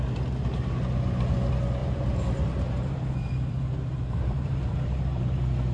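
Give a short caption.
Heavy diesel engine running steadily.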